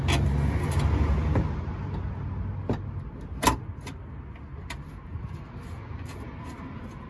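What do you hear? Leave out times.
Hands fitting a fog light into a pickup's bumper make scattered small clicks and knocks of plastic and metal.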